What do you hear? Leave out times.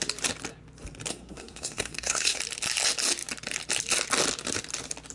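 Foil trading-card packs being torn open and their wrappers crinkled, in repeated bursts of crackling with short pauses between packs.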